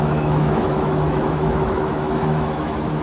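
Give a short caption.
Electric rack-railway train of the Wengernalpbahn running, heard from aboard: a steady hum of several tones over the even rumble of the running train.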